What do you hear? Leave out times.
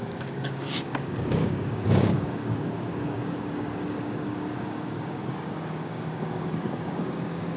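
Seat Leon 1.4 FR's turbocharged four-cylinder petrol engine, heard from inside the cabin while the car is driven hard on a race track. The engine note climbs under acceleration and drops back several times over a steady rush of road and wind noise, with several sharp knocks scattered through.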